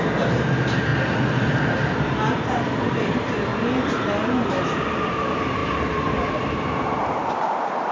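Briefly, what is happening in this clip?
Train running, heard from inside the carriage.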